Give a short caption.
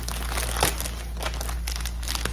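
White plastic courier mailer crinkling and tearing as it is cut and pulled open with a knife, with louder sharp crackles now and then.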